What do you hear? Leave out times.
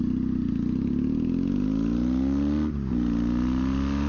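Motorcycle engine accelerating under way.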